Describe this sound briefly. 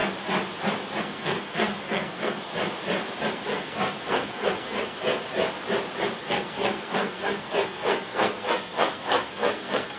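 LMS Fowler 4F 0-6-0 steam locomotive hauling a passenger train.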